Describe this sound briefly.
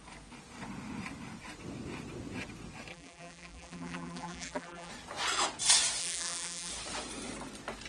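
Flux crackling and sizzling under a hot soldering iron as it is dragged over a BGA chip's solder pads to clear the old solder.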